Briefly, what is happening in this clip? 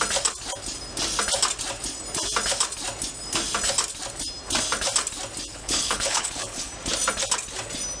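Mang automated chamfering machine working through a batch of thin metal rods, chamfering their ends.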